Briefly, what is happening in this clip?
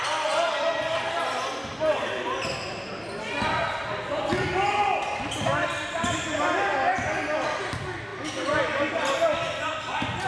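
A basketball dribbled and bouncing on a hardwood gym floor during live play, mixed with players' calls and shouts that carry through a large gym.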